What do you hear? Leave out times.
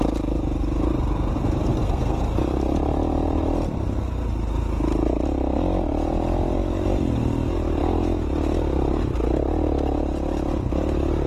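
Dirt bike engine running as it is ridden along a trail.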